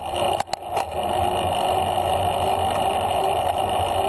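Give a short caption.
Steady wind and rolling noise on an action camera's microphone while cycling at about 12 mph on a paved path.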